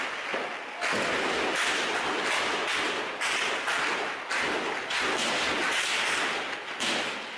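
Heavy gunfire in a firefight: shots and bursts follow one another so fast that they overlap, each cracking and echoing. The shooting eases briefly near the end, then a single loud shot breaks in.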